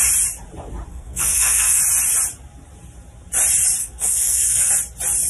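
Milkshake Lifestyling hairspray sprayed onto hair in five short hissing bursts, each lasting about half a second to a second, with short pauses between them.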